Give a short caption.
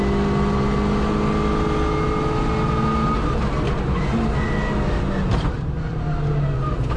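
Suzuki Swift 1.3 GTi 4x4 rally car's engine heard from inside the cabin under hard driving.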